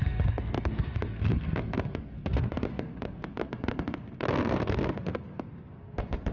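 Starmine finale of aerial firework shells bursting in a rapid barrage of sharp bangs, a few tenths of a second apart, with a dense burst of crackle about four seconds in, then a few last bangs before it dies away.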